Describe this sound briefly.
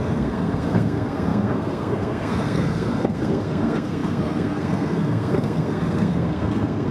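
Volk's Electric Railway car running along its track: a steady rumble and clatter of wheels on rail.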